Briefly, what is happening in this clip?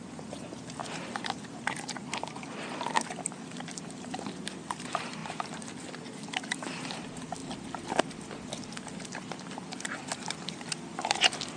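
Doberman biting and chewing a whole raw Cornish hen, making irregular crunches and clicks as it tears at the meat and bone.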